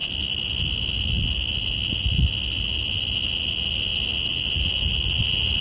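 Cicada calling in a noisy, steady, high-pitched buzz that holds without a break. A low rumble runs beneath it, with a soft bump about two and a half seconds in.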